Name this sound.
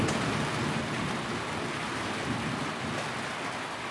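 rain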